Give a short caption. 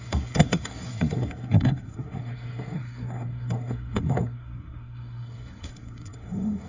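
A wrench and a stuck brass fitting clink, rattle and scrape on a hose bib's threads as the fitting is worked loose and unscrewed.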